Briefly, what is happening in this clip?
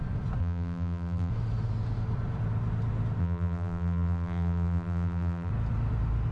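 Semi-truck's diesel engine running steadily in gear on the road, heard from inside the cab as a constant low drone with road noise.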